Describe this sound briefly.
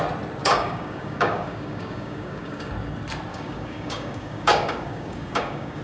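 The metal latch of a wire pet cage's door clacking and rattling against the bars as a cat paws and bites at it.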